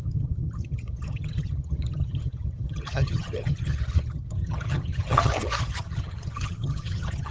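A hooked shark splashing and thrashing at the water's surface beside the boat, the splashes heaviest a little past the middle. A constant low rumble runs under it.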